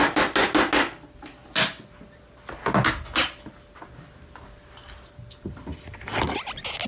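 Clear plastic vacuum dust cup being smacked by hand to knock its debris out: a quick run of about eight sharp knocks in the first second, then a few single knocks spaced out after it.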